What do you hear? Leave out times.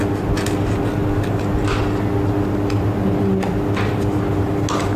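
Small scissors snipping a small strip of paper: a series of quiet, irregular snips.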